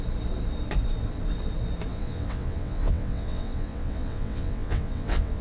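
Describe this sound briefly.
Glossy Panini Prizm football cards being flipped through by hand, one card after another, each making a light, sharp snap. There are about eight snaps, irregularly spaced.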